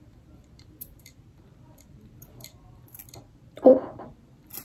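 Light clicks and handling noises from a fragrance bottle and its packaging, with one louder short sound about four seconds in.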